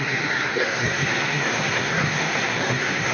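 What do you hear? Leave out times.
Shallow stream running over rocks: a steady rush of flowing water.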